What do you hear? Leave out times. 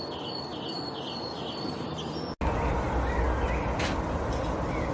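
A songbird sings the same short phrase of quick, evenly spaced high notes several times, with pauses between, over steady outdoor background noise.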